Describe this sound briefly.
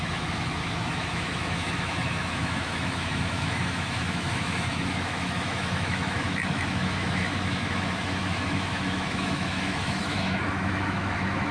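Heavy truck's diesel engine running steadily while driving, heard from inside the cab with road noise.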